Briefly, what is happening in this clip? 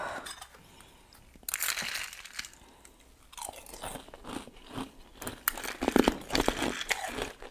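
Ice cubes from a purple iced drink being bitten and chewed close to a clip-on microphone: many short sharp crunches throughout, with a few longer sips or gulps of the drink between them.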